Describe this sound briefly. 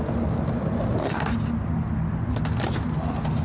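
Skateboard on concrete: the wheels roll with a steady low rumble, broken by a few sharp clacks of the board.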